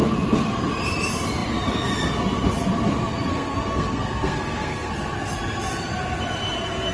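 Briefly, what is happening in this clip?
An E657 series electric limited express train rolling into a station platform and slowing. It gives a steady rumble with thin squealing tones that slowly fall in pitch, and the sound eases off gradually as the train loses speed.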